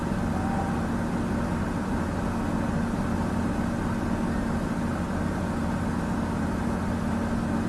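Steady low hum over an even hiss, unchanging, with no distinct events.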